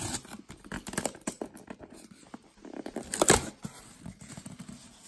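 Corrugated cardboard shipping box being cut open with a utility knife and its flaps pulled up: a run of short, scratchy scrapes and crackles, with one louder rip about three and a half seconds in.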